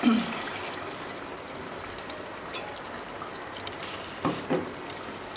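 Chicken curry sizzling steadily in a metal pot while it is stirred with a ladle, cashew-coconut paste having just gone in. There are a few light knocks of the ladle against the pot in the second half.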